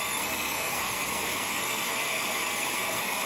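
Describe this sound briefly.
Dyson Airwrap running with a curling barrel attached.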